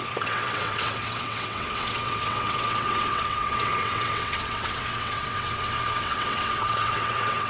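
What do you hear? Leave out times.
Lego monorail train's motor and gears running as it travels along the elevated rack track.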